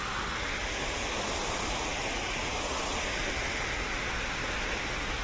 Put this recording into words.
fountain in Parc Ed Klein, (Olympus LS5, Primo EM172)